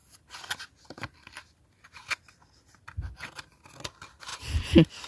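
Pokémon cards and their cardboard box being handled: scattered rustles, clicks and scrapes as the cards are slid back into the box, with a louder thump about four and a half seconds in.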